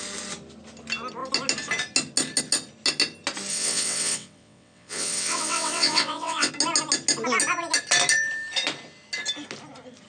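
Hand hammer striking rivets into the sheet-steel corner of a brick mold: two quick runs of light, ringing metal-on-metal strikes, several a second.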